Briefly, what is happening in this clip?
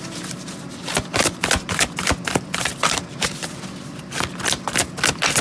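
A Moonology oracle card deck being shuffled by hand.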